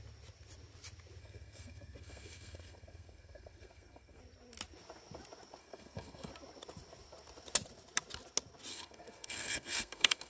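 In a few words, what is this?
knocking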